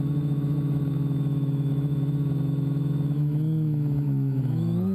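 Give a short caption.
Multicopter's electric motors and propellers humming loud and close, heard from a camera mounted on the craft itself.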